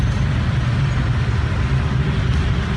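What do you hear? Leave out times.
Steady low rumble of motor vehicles.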